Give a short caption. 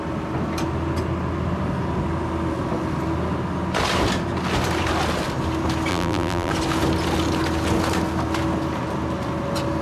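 Tracked excavator's diesel engine running steadily while its bucket tears into a wooden roof frame, with repeated cracks, splintering and crashes of breaking lumber and debris.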